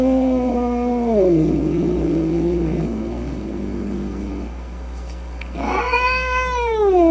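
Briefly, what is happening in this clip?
Cat yowling in long, wavering, drawn-out calls.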